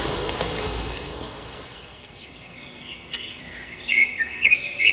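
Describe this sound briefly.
Hot oil sizzling steadily as sweet potato sticks deep-fry in a pan.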